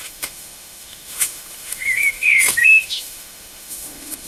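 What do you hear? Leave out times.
Hand pruning saw cutting through a dry log.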